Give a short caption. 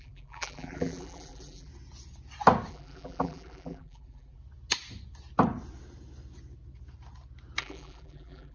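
Scattered sharp clicks and knocks of a Hi-Point 995TS 9mm carbine's polymer stock and steel parts being handled and put back together, a pin being fitted.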